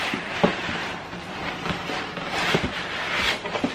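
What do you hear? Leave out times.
Cardboard box being opened and its plastic wrapping rustling and crinkling as the coffee maker is unpacked, with scattered light knocks of the cardboard being handled.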